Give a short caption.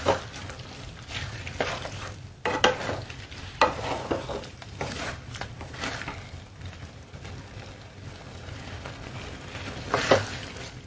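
A spatula stirring boiled chickpeas into sizzling masala in a metal kadai over a high gas flame. The frying hiss runs steadily, broken by occasional scrapes and knocks of the spatula against the pan.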